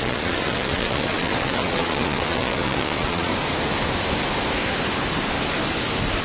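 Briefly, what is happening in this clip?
Waterfall spilling from a dam.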